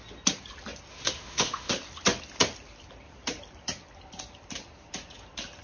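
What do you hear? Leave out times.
A child's rubber wellies splashing through a shallow puddle on wet paving stones.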